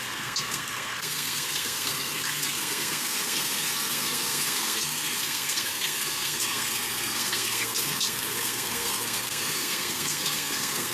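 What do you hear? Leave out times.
Shower water running steadily, spraying and splashing, with short wet clicks and splashes as hands work through soaked hair.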